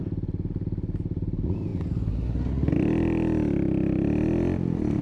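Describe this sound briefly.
The 125cc engine of a 2003 Baimo Renegade V125 custom cruiser running steadily under way.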